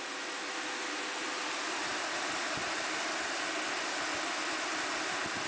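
Homemade thermoelectric (peltier) air conditioner running: its fan and water pumps make a steady rushing noise. A faint steady hum fades out about a second in.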